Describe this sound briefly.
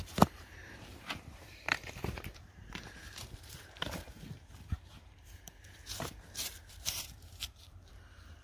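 Rocks being handled and shifted: scattered, irregular light knocks and clatter of stone on stone, with small scrapes of a gloved hand on rock.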